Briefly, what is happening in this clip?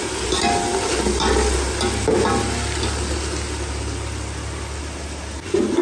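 A long metal slotted spoon stirring and scraping a frying onion-and-chilli masala in an aluminium pot, with a light sizzle of oil.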